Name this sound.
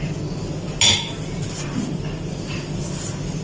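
spoon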